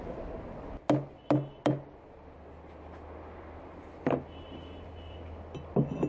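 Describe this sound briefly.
Rubber mallet tapping bricks into place on the arch of a brick oven.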